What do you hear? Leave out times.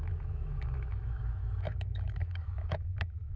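Electric scooter's motor whining while riding over asphalt, its pitch dipping and rising again and again with speed.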